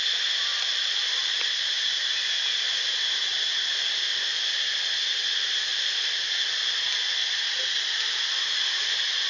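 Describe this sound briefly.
Steady chorus of insects: a continuous high-pitched drone that holds unchanged throughout.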